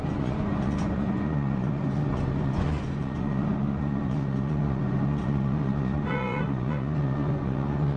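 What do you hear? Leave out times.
Detroit Diesel 6V92TA two-stroke V6 of a 1990 Orion I transit bus, heard from inside the bus. It runs steadily under way.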